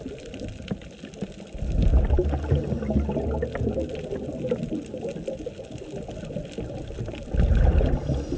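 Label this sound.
scuba regulator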